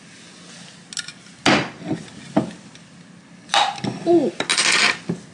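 A metal spoon prying and knocking at the metal screw lid of a glass jar to break its vacuum seal: sharp metallic clinks about one and a half seconds in and again near four, then a noisy rasp around four and a half seconds in as the lid works loose.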